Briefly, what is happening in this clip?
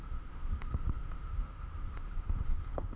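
Mountain bike riding over a rough, rocky dirt trail: the bike rattling and knocking over bumps, with wind rumble on the microphone and a steady high buzz.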